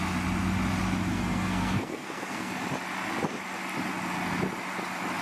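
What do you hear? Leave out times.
Heavy diesel construction machinery, dump trucks and a crawler bulldozer, running and working steadily.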